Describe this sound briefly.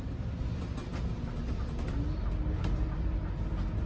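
Scania K280CB bus with its Scania DC09 five-cylinder diesel: the engine and drivetrain note falls as the bus slows to a stop.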